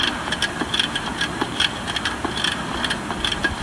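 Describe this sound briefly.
Bicycle front wheel spinning freely on freshly cleaned, WD-40-lubricated hub bearings: a rapid, even ticking with a faint steady whine, fading slowly as the wheel loses speed.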